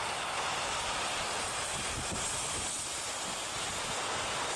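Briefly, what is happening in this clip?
An intermodal freight train of truck-trailer pocket wagons, hauled by two DB class 185 electric locomotives, passing at close range with a steady rumble and rail noise.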